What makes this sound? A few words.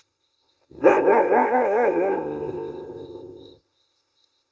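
dog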